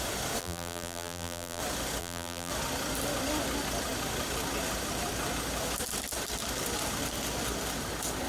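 A Ford SUV's engine idling with a steady low rumble, with a quick run of sharp clicks about five and a half seconds in.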